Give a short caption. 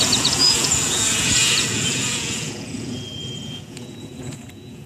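Talaria MX3 electric dirt bike on a 72-volt battery accelerating hard away.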